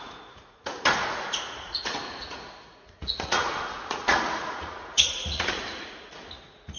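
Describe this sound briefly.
Squash rally on a glass court.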